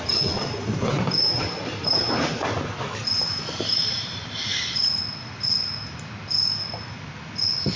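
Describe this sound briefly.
A cricket chirping.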